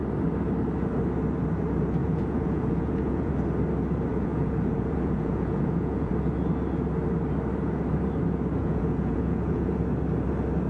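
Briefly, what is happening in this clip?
Steady cabin noise of a passenger aircraft in flight: an even, unchanging low rumble of engines and airflow, heard from inside the cabin.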